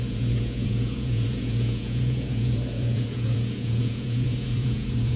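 A steady low mechanical hum that swells and fades about twice a second, over a faint hiss.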